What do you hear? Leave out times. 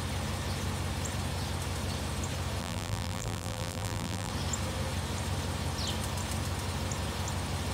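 Steady low background rumble with faint birds chirping over it: a few short, falling high calls and scattered high ticks.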